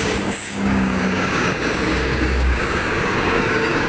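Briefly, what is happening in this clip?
Moving passenger train, heard from its open window: a steady rumble of wheels on rail with occasional clicks at the rail joints.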